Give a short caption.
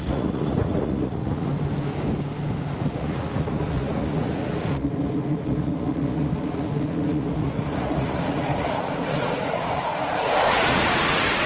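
Military aircraft engines during carrier landings.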